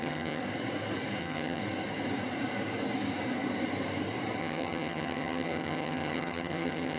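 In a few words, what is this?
freight train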